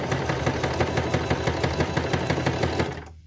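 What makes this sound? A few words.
sewing machine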